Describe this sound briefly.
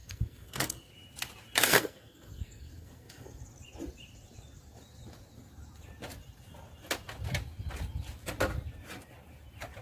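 Scattered light knocks and clicks of objects being handled.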